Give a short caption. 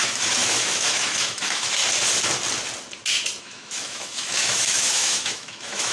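Empty cement sacks crumpling and rustling as they are folded and stuffed into another sack.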